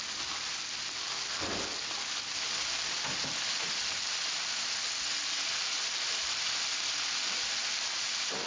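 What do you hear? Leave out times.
Spiced shawarma chicken pieces sizzling in oil in a frying pan: a loud, steady hiss, with a few soft knocks.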